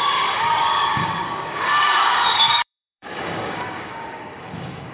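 Indoor volleyball play on a hardwood gym floor: sneakers squeaking, the ball being struck, and players' voices, echoing in a large gym. The sound drops out completely for a moment about three seconds in.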